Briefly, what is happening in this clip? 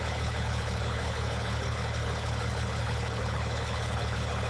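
Small tractor engine running steadily at low, even revs with no change in speed.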